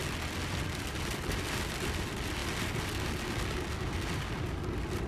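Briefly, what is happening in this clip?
Heavy rain falling on a car's roof and windshield, heard from inside the cabin as a steady hiss, over the low rumble of tyres on a wet, flooded road.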